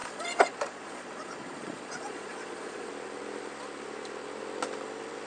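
Crane truck's engine running steadily, its pitch rising slightly near the end. A brief, loud, pitched sound cuts in about half a second in.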